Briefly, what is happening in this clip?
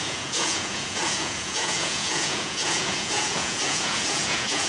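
A narrow-gauge MBxd2 diesel railcar's engine running steadily and growing louder as it approaches.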